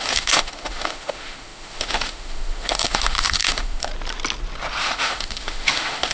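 Dry twigs and sticks snapping and rustling as they are broken up by hand and laid as kindling for a campfire. There are sharp snaps about half a second in, a cluster of them around two and a half to three and a half seconds in, and one near the end.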